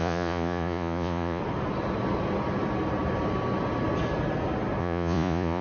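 Clay brick extrusion and cutting line running, a steady, loud machinery din from the extruder, roller conveyors and cutter, with a few brief hisses.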